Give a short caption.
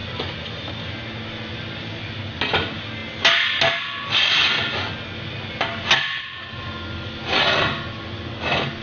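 Hammer blows on a steel wheel rim as a steel widening band is knocked into the cut wheel.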